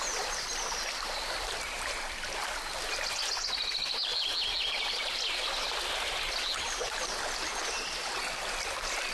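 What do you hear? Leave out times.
Steady flowing stream water with birds singing over it: short trilled phrases several times.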